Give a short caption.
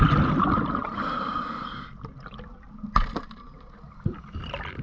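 Scuba regulator breathing underwater.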